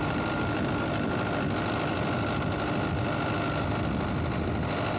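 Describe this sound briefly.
Engine idling steadily, with a constant high whine over it.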